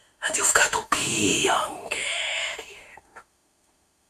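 A man whispering in breathy, hissy bursts for about three seconds, then going quiet.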